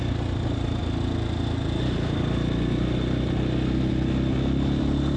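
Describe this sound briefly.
Trailmaster TM33 dirt bike's 233cc single-cylinder engine running under way, its pitch rising and falling several times as the throttle is opened and eased off.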